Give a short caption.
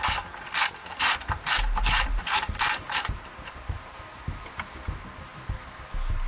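A 3/8-inch socket ratchet clicking in two long, fast runs with a short pause between them.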